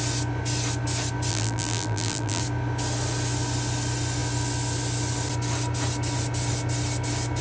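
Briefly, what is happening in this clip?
Gravity-feed airbrush spraying white paint onto a small diecast truck body: a steady hiss of air and paint, briefly broken many times, over a steady low hum.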